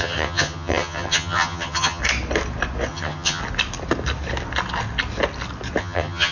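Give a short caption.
Close-miked chewing and biting of boneless chicken feet in chili sauce: a steady run of wet, crunchy bites and mouth clicks.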